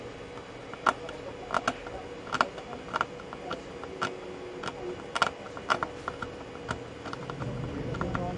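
Soldering iron on a circuit-board solder joint: irregular sharp clicks and crackles, typical of rosin flux spitting as the solder melts, starting about a second in. A faint steady hum runs underneath.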